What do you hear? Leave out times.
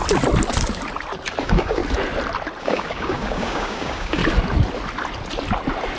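Sea water splashing and lapping around a sea kayak as it is paddled, in many short irregular splashes, with splashes from Atlantic bottlenose dolphins surfacing close to the bow.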